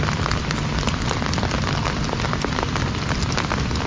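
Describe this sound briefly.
Steady rain falling on lake water.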